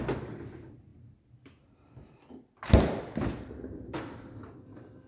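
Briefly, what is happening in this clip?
Cupboard and appliance doors being opened and banged shut in a small house.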